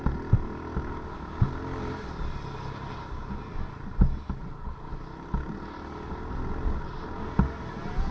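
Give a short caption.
Small off-road vehicle's engine running at a fairly steady pitch, with frequent knocks and rattles as it rolls over rough, churned dirt.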